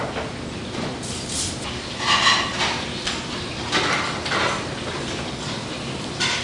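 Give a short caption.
Cutlery and dishes clinking and knocking now and then at a meal table, some strikes ringing briefly, over steady background noise.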